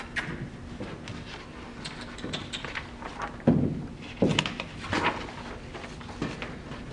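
Irregular light clicks and soft knocks of a labradoodle puppy's claws and paws on a hardwood floor as it moves around a rope toy, with a couple of heavier knocks about three and a half and four and a half seconds in.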